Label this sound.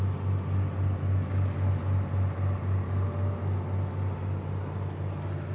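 boat engine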